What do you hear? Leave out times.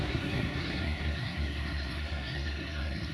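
A train's rumble fading away into the distance, with faint bird chirps.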